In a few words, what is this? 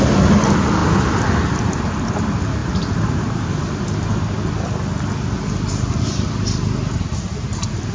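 rumble and splashing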